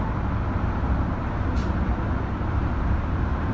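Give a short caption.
Steady, loud background rumble with no clear events in it.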